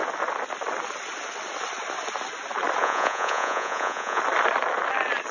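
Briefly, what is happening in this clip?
Strong wind and choppy lake waves breaking against shoreline boulders: a loud, rushing noise that surges and eases with the gusts throughout.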